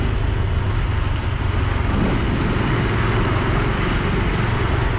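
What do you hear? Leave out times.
Honda Super Cub C125's single-cylinder engine and exhaust running steadily under way, over a continuous rushing noise.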